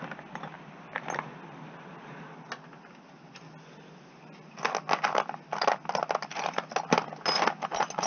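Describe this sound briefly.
Loose steel screwdriver bits and sockets clinking and rattling against each other in a plastic tray as they are picked through, in irregular bursts with pauses between.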